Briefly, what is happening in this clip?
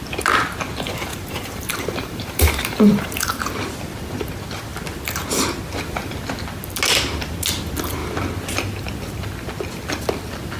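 A person eating close to the microphone: faint chewing with scattered soft crunches and mouth clicks, a few sharper bites standing out.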